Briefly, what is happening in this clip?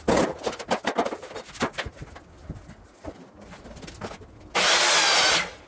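Luxury vinyl planks being laid and knocked into place over foam underlayment: irregular clusters of taps, knocks and clicks.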